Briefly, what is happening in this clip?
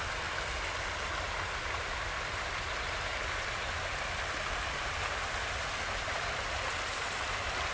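River water rushing and splashing through a wooden log-and-lattice weir in a fast stream, a steady even rush.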